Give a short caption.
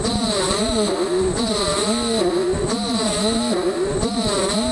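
Beaver HDZero CNC router milling an aluminum plate.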